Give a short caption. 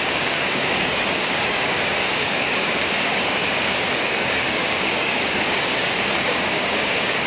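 Water pouring over a wide, low weir and falling into the pool below: a loud, steady rush of water with no break.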